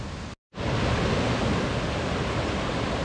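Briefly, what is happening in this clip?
Rushing mountain stream.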